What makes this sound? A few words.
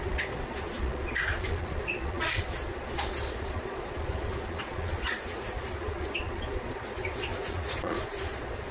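sprayer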